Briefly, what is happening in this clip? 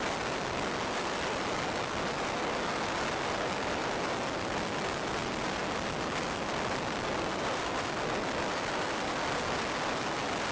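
Steady airflow rush over the onboard microphone of an FPV model plane gliding with its motor off, an even hiss with no motor note.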